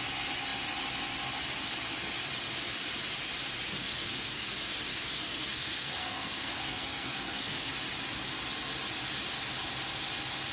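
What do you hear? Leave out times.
CNC milling machine spindle running.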